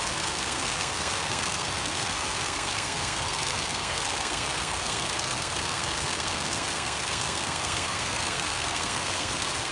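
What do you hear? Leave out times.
Heavy rain pouring steadily onto wet pavement: a dense, even hiss that holds unchanged.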